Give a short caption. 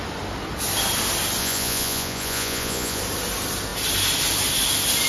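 Steady machine-shop din from rows of CNC lathes.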